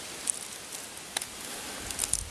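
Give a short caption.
Footsteps crunching and crackling through dry fallen leaves.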